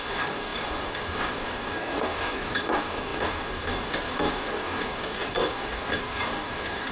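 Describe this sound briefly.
Foam head on a glass of freshly poured beer crackling as it settles.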